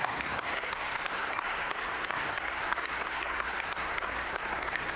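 A congregation applauding, many hands clapping in a dense, steady, loud patter.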